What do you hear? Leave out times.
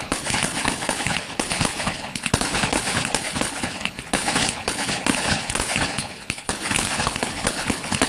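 Fireworks display: aerial shells bursting in a rapid, continuous run of bangs and crackles, with only brief lulls.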